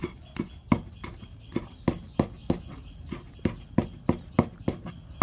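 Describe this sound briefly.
A cleaver chopping spring onions on a wooden chopping board.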